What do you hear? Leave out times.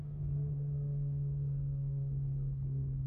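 1986 Porsche 944 Turbo's turbocharged 2.5-litre four-cylinder engine and road noise heard from inside the cabin while cruising.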